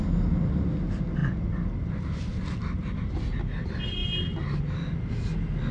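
A man groaning and breathing hard in pain from his hand, with low muffled moans coming and going over a steady low rumble.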